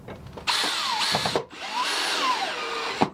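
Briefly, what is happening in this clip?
Cordless drill driving screws into a timber gatepost to fix a gate latch catch, in short runs whose motor pitch rises and falls as it loads.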